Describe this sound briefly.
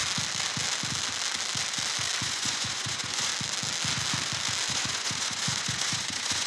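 The Ammo Crate 182-shot consumer fireworks cake firing rapid shots of glittering tails.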